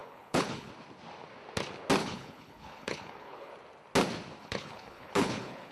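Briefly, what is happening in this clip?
A 100-shot, 1.25-inch consumer fireworks cake (battery) firing shot after shot.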